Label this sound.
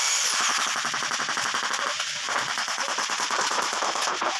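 power tool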